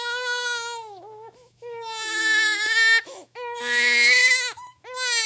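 Newborn baby crying, four long wails of about a second each with short catches of breath between.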